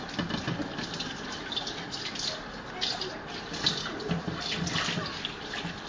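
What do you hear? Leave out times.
Water running from a kitchen tap and splashing into a metal basin as fish is rinsed, with short clinks and knocks of the basin and bowls.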